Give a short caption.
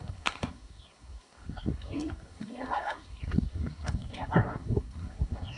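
Short stretches of indistinct talking, with low thumps and rumbles of handling close to the microphone.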